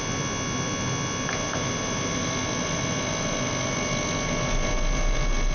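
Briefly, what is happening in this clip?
Small ultrasonic cleaning bath running: a steady hum with several high, whining tones.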